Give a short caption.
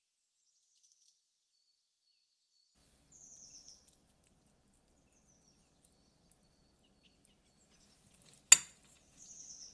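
Birds calling in a winter-morning nature recording.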